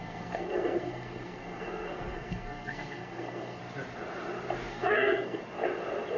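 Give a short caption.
Soundtrack of handheld camcorder footage playing through a TV speaker.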